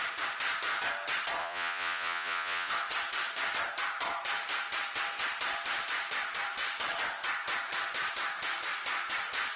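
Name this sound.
hammering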